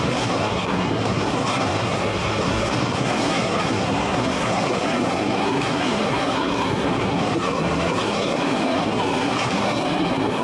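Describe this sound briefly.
Container flat wagons of a freight train rolling steadily past: continuous wheel-on-rail rumble with clickety-clack ticks as the wheels cross rail joints.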